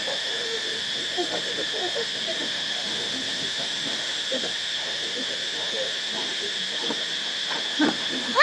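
Forest insect chorus, a steady high-pitched drone, with faint wavering calls beneath it. Near the end a short, sharply rising squeal stands out as the loudest sound.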